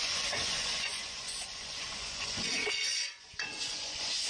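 Ginger-garlic paste sizzling in hot oil in a wide pan, being fried off to cook out its raw smell while a wooden spatula stirs and scrapes it. The sizzle swells just before three seconds, cuts out briefly, then resumes as raw chicken pieces go into the pan near the end.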